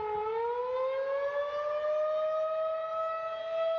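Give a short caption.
Federal Signal 2001-DC outdoor warning siren sounding the attack signal.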